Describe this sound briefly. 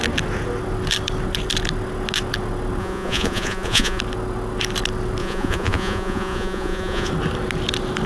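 Mercedes-Benz Citaro C2 city bus standing with its engine idling: a steady low rumble with a steady hum.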